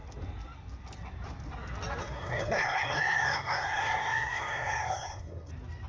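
A gamecock rooster crows once, one long crow of about three seconds starting two seconds in.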